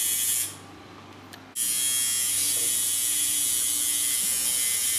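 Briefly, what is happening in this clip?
Electric tattoo machine buzzing steadily as it works on skin.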